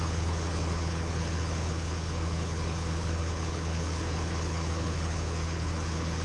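Cessna 172M's four-cylinder Lycoming O-320 engine and propeller droning steadily, heard inside the cabin: a deep, even hum with a steady hiss over it.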